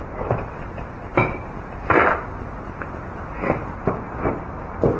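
A few scattered knocks and clunks from tools being handled and a person's footsteps, the loudest about two seconds in; the grinder is not running.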